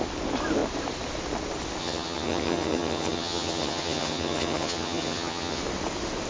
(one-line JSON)
{"title": "Pispanletto, Oulu, Finland - Campfire on a windy day", "date": "2020-06-14 17:41:00", "description": "Warm and windy day, sitting by a campfire. Zoom H5, default X/Y module.", "latitude": "65.06", "longitude": "25.39", "timezone": "Europe/Helsinki"}